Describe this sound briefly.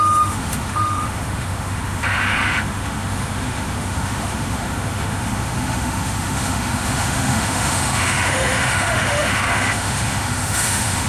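Heavy diesel machinery running at a scrap yard: a truck engine idling steadily under the loader's and excavator's working noise, with several louder rushes.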